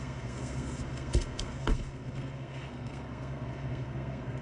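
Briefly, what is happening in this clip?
Rigid plastic toploader card holders clacking together as they are handled.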